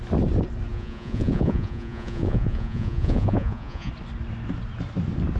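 Wind buffeting the microphone of a handheld action camera, in gusts about once a second as the camera swings with the walker's arm, over a faint steady low hum.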